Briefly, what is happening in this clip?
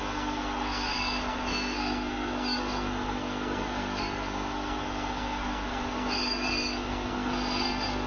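A small power tool, such as a rotary tool, running steadily while a hair clipper's cam follower is reshaped.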